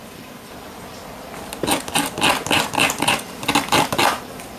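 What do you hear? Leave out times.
The tip of a flatlock sewing machine's looper is rubbed in quick back-and-forth strokes on a small square of emery paper, a dry scratching that dresses its point sharp again.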